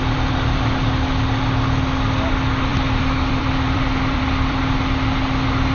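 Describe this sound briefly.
MAN truck diesel engine running in neutral at raised revs, about 1,100–1,200 rpm.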